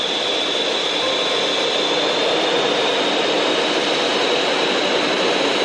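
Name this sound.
jet engine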